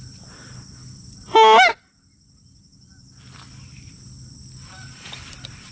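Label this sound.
goose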